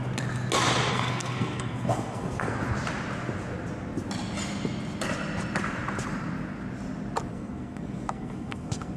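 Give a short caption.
Badminton rally: rackets striking a shuttlecock, each hit a sharp crack that rings on in the echoing sports hall.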